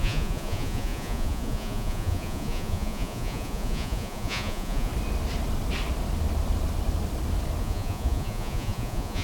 Mariborski otok, river Drava, tiny sand bay under old trees - with clogs on sand, river flows quietly